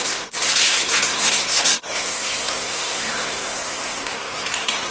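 Masking paper rustling and crinkling as it is handled and pressed over a steel trailer frame: quick scratchy strokes for the first two seconds, then a softer, steadier rustle.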